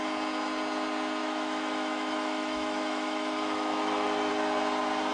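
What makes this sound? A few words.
horn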